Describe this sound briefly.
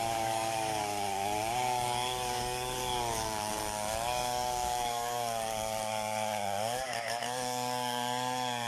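Two Stihl 070 two-stroke chainsaws running near full throttle, freehand ripping a mahogany log lengthwise into planks.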